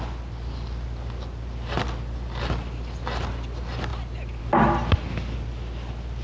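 A woman's short, loud yell about four and a half seconds in, followed at once by a sharp knock, among faint breathy scuffles.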